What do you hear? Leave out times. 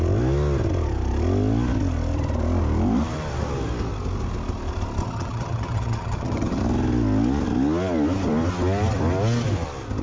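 Enduro dirt bike engine revving up and down again and again as the throttle is worked climbing a rutted dirt trail.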